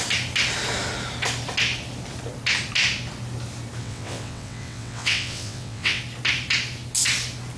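Chalk writing on a blackboard: irregular sharp taps and short scratchy strokes as the chalk meets the board, over a steady low hum.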